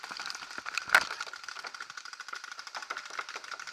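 Paintball markers firing around the field: many sharp, irregular pops several times a second, with a heavier thump about a second in.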